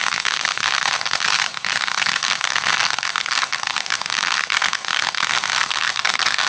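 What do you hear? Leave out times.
Ground fountain firework spraying sparks with a dense, continuous crackling.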